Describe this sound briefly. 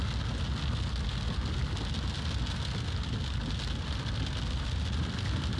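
Heavy rain beating on a car's roof and windshield, heard from inside the cabin, over the steady low rumble of the car driving on a wet dirt road.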